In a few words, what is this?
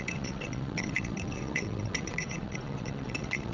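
jangling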